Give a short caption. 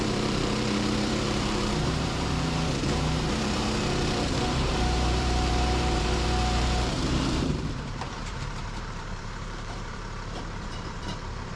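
An engine runs loudly and steadily.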